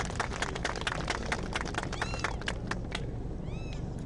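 Audience clapping, thinning out near the end. Over it a hawk gives two short, high, arching calls, one about two seconds in and one near the end.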